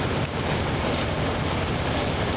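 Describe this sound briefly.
Cab interior of a DXC diesel-electric locomotive under way with a loaded coal train: the GE V12 diesel engine's steady low drone with wheel and rail noise.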